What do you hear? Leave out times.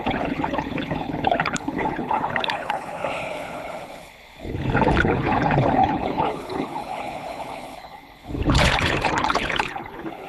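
Scuba diver breathing through a regulator underwater.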